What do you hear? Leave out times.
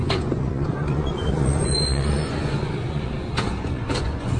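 A heavy vehicle's engine running with a steady low rumble, with a few sharp knocks of wooden boards and debris being handled and dropped.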